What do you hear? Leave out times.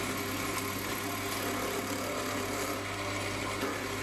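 Mini lathe running steadily, a constant motor hum with an even hiss, while a tool cuts a groove in a spinning brass bar.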